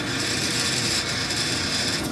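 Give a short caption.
Chain-and-cable drive garage door opener running with the trolley disconnected from the door.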